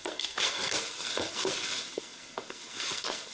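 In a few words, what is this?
plastic wrapping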